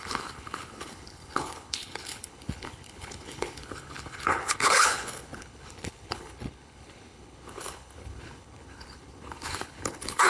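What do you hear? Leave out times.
Zippered silicone pencil cases being handled: three short rasping zipper pulls, with small clicks and rustling between as the cases are squeezed and sprinkles shaken out.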